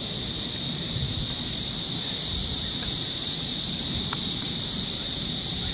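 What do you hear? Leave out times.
A steady, high-pitched chorus of insects, such as crickets, shrilling without a break over a low background rumble, with a few faint ticks.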